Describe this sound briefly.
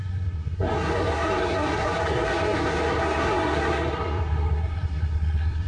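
Norfolk Southern diesel freight locomotives approaching and passing, the engines' low rumble growing louder, while the air horn blows a chord in four blasts. The first two blasts are long.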